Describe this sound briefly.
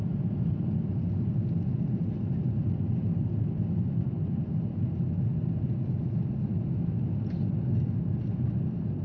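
Jet airliner cabin noise in flight: a steady, loud low rumble of engines and airflow heard from a window seat.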